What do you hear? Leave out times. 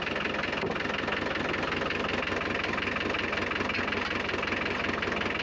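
McCormick D-430 tractor's diesel engine idling steadily, with an even knocking beat.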